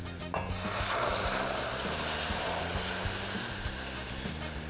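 Milk mixture poured into a hot roux of butter, flour, cocoa and starch in a steel saucepan, sizzling and hissing as it hits the pan. A single sharp clink comes just before. The sizzle swells about a second in and slowly dies down.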